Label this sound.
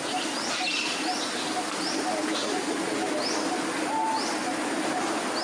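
bird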